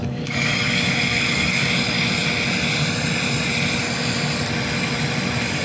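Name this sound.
heat gun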